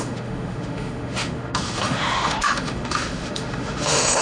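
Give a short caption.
Someone sipping and slurping cream soup from a small cup, with light clicks of a wooden spoon against the cup.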